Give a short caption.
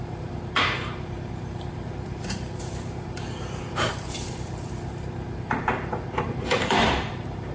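A few clicks and knocks of metal being handled at a lathe tool post.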